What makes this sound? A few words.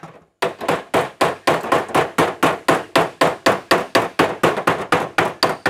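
hammer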